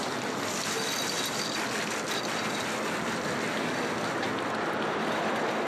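Hose water jet spraying onto a car's metal body and glass, a steady hiss.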